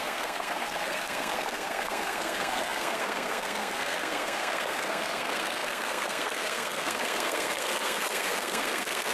lousã, Portugal, Burgo small river
small stream, water, birds, water rumble
21 June 2011, 13:18